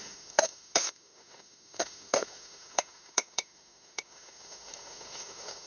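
Metal ladle scraping and clanking against a metal pan as crumbled goat blood is stirred and fried dry, about ten sharp knocks at irregular intervals over a faint steady sizzle.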